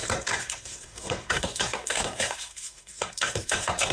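A Santa Muerte tarot deck being shuffled by hand, the cards slapping and clicking against each other in quick, irregular strokes, with a short pause a little before three seconds in.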